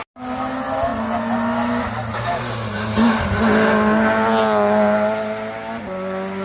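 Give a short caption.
Rally car engines at full throttle on a closed stage, the pitch climbing through each gear and dropping at each shift as the cars pass.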